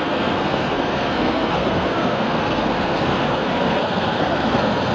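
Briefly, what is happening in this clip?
Steady rushing of water from a rocky mountain stream's cascades and waterfall.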